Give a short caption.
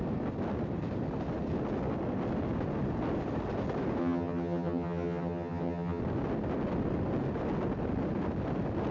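Class 37 diesel locomotive's English Electric V12 engine working steadily as it hauls a train, heard through an open coach window with heavy wind on the microphone and the rumble of wheels on the rails.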